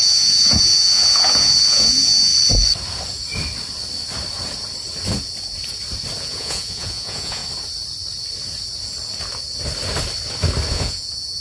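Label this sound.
insects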